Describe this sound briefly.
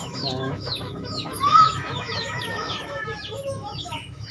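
Chickens clucking, with rapid high falling peeps repeating all through. A few sharp metal clicks and taps stand out.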